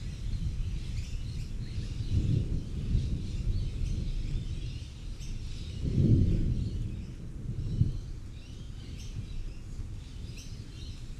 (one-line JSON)
{"title": "Coomba Park NSW, Australia - Storm Brewing Birds", "date": "2015-12-16 14:16:00", "description": "A storm brewing with bird sounds in Coomba Park, NSW, Australia.", "latitude": "-32.24", "longitude": "152.47", "altitude": "16", "timezone": "Australia/Sydney"}